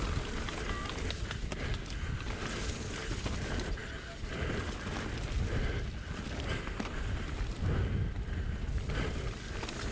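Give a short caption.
Mountain bike descending an enduro stage at speed, heard through an action camera: a continuous rumble of tyres over dirt and rocks, with wind noise on the microphone and frequent irregular knocks and rattles from the bike over rough ground.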